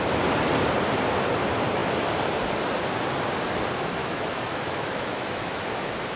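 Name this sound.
surf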